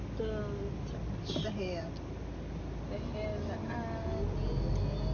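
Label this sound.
car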